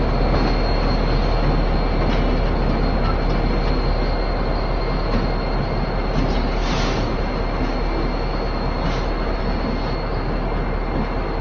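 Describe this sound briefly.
Freight train rolling slowly past, with a deep rumble and a steady high-pitched wheel squeal.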